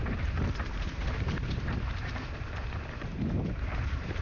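Wind rumbling steadily on the microphone of a mountain bike riding fast downhill on a dirt singletrack, with the knobby tyres crunching over dry leaves and dirt and the bike rattling over bumps.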